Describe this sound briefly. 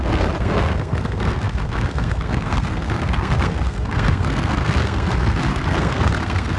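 Steady rush of wind over the microphone of a sport motorcycle cruising at highway speed, with the bike's engine running low underneath.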